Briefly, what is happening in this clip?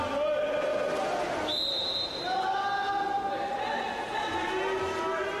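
Indoor pool hall during a water polo game: players' voices calling out and echoing through the hall.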